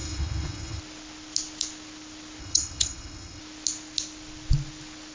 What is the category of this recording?
Soundscapes > Other